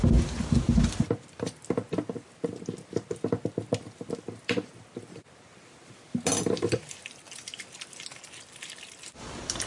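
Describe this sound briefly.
Raw chicken pieces being mixed by hand with marinade and potato starch in a stainless steel bowl.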